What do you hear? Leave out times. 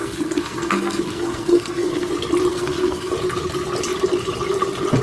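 Water running steadily from a hose into a clear plastic meandering river flow model at a constant low flow of 1.65 litres per minute.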